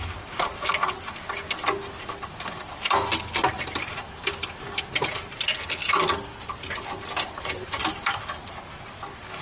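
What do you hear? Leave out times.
Handling noise in an engine bay.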